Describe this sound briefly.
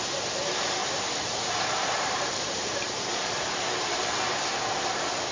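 Steady rushing hiss of a fire hose stream spraying water onto a smouldering building.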